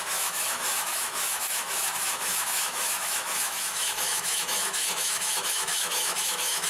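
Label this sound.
belt grinder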